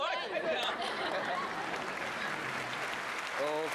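Studio audience applauding steadily for about three seconds, with voices over the first second and a voice coming back in near the end.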